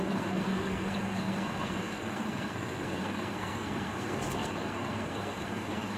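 Steady background noise with a faint low hum that fades about two seconds in.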